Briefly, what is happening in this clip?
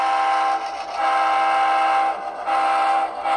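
Sound-equipped HO-scale GP7u model diesel locomotive: a faint diesel engine idle.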